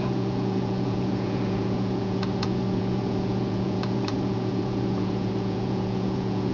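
Steady low electrical hum, with two pairs of faint computer-mouse clicks about two and three and a half seconds in.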